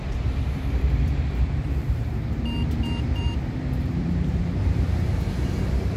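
Three short high beeps, about half a second apart, from a door-entry intercom keypad as its buttons are pressed, over a steady low rumble.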